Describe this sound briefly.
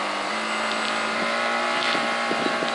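Dragon Hobby V24 RC boat's 2881 kV Minicat brushless motor on 4S LiPo, whining as the boat throttles up and runs across the water.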